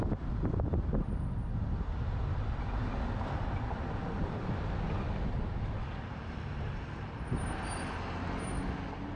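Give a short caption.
Road vehicle engine running at low speed in town traffic.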